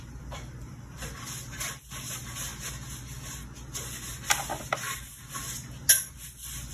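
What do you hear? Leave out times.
Intermittent rubbing and scraping with a few sharp clicks over a steady low hum.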